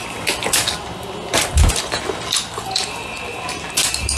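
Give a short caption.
Chopsticks clicking and scraping against bowls while eating, in many short, irregular taps.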